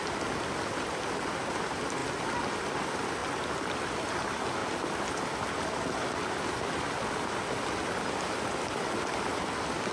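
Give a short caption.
Steady rain falling, an even unbroken hiss of drops.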